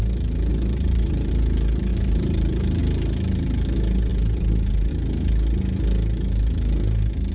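A 7 hp Golden Horse marine engine powering a small outrigger boat, running steadily at high speed under load with its governor removed ('kapon'), so it pulls hard. Water rushes and splashes off the hull and outriggers.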